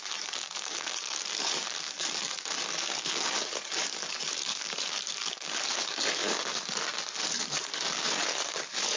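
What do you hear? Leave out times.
Plastic packaging crinkling and rustling continuously as it is handled.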